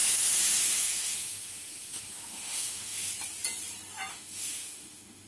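Boiled red lentil dal poured into a hot pan of fried spice masala, hitting it with a loud sizzle that fades over about two seconds. Then a spatula stirring and scraping through the dal in the metal pan, with a few sharp clicks against the pan, the last near the end.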